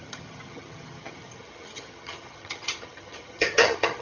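Light clicks and taps of a fork against a food container while coleslaw is being scooped out: a few scattered ticks, then a louder quick cluster of clicks near the end.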